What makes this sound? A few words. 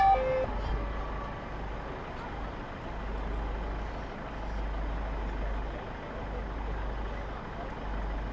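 fire engine siren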